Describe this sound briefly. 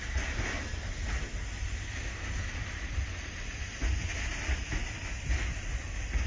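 Loaded freight train of covered goods wagons rolling past, with a steady low rumble, a hiss and irregular clacks of wheels over the rail joints.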